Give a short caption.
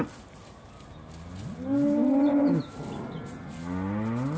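Several Aussie Red dairy cows mooing.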